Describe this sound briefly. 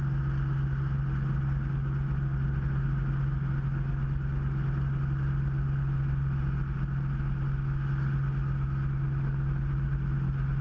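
Helicopter in steady cruising flight: the constant drone of its rotor and engine, heard close up from a camera mounted on the outside of the aircraft.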